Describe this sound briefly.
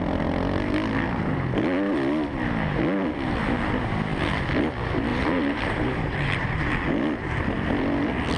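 Suzuki RM-Z450 motocross bike's four-stroke single-cylinder engine at race pace, its pitch rising and falling as the throttle opens and shuts through corners and straights, with a couple of sharp knocks along the way.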